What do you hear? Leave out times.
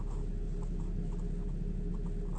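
Light scattered crackles and rustles of shredded paper bedding, a dozen or so short ticks, over a steady low hum.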